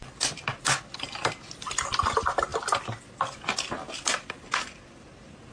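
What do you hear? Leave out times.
Water poured from a plastic bottle into a drinking glass, with sharp clicks and crackles of the plastic bottle being handled.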